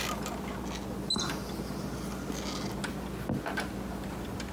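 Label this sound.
squirrel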